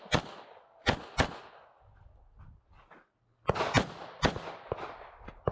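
A string of Glock pistol shots fired in rapid pairs while shooting a practical-shooting stage. There is a short lull in the middle, and the shots come faster again from about three and a half seconds in.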